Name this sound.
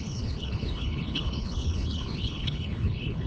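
bird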